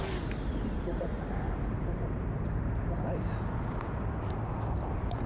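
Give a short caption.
A catfish rod being cast out with a three-way rig.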